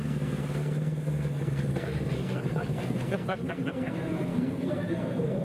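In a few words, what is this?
car engine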